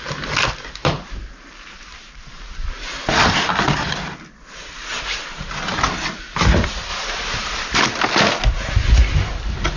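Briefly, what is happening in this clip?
Irregular crunching, scraping and knocking of footsteps and handling over debris and broken material.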